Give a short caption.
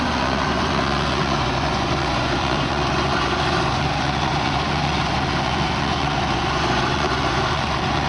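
Large diesel engine of farm machinery running steadily at an even speed, its pitch shifting slightly now and then.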